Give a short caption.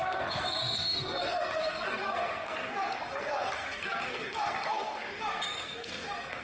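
Live basketball game in a large gym: the ball bouncing on the hardwood court and a few short high sneaker squeaks, over constant indistinct talk from players and the sparse crowd.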